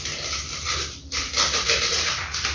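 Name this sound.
plastic sachet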